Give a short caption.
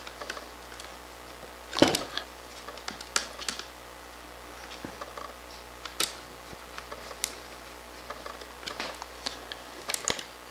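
Irregular small clicks and taps of a screwdriver working screws and nuts on a clear acrylic plate, with a few louder knocks of the plate and tool being handled.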